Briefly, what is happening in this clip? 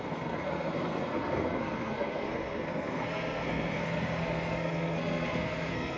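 Airbus A320's twin jet engines running at low thrust as the airliner taxis, a steady whine with a low hum underneath.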